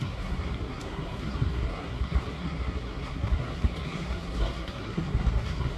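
Boat engine running at a steady low rumble, mixed with wind and water noise at sea.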